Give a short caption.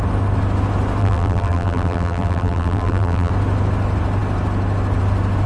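Inside the cabin of a 1972 Volkswagen Super Beetle cruising steadily on the highway: the air-cooled flat-four engine's constant low drone mixed with road noise.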